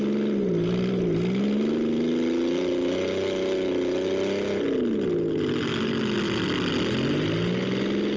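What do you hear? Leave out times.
Stock V8 engines of demolition derby cars revving and easing off.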